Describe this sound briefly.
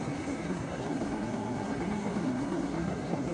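Air compressor running with a steady hum while a Badger 350 single-action airbrush hisses in short spurts as its trigger is pressed and released, spraying aquatint resist.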